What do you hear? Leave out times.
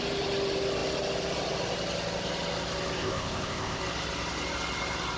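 Small single-cylinder engine of a Polaris Ranger 150 EFI youth side-by-side idling steadily, with an even low, pulsing rumble.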